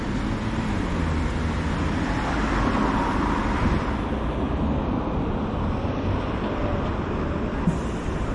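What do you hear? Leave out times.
Continuous city street traffic: cars and buses running along the road.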